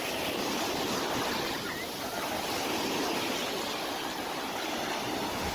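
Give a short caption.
Sea surf washing onto a sandy beach.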